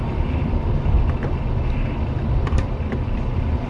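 Steady low road and engine rumble of a car driving in town, heard from inside the cabin, with a faint steady hum and a few light clicks.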